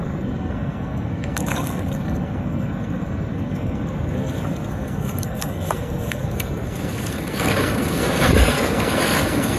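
Steady rush of river water with wind buffeting the microphone, a few small splashes and knocks, then louder splashing of water near the end.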